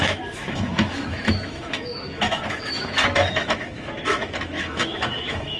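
Irregular clicks and knocks of a room heater's plastic casing being handled and fitted back together, the sharpest knock right at the start.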